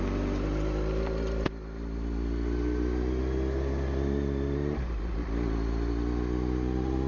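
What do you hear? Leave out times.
Kawasaki Z900's inline-four engine running under acceleration, its pitch rising steadily.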